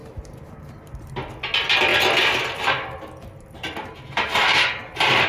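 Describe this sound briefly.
Rebar rods slid through the holes in the top of a metal barrel smoker.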